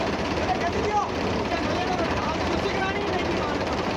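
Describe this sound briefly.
Diesel tractor engines running steadily at a constant pitch, with men's voices over them.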